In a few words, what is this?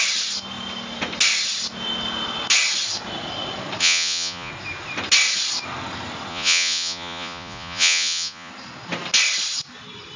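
air jack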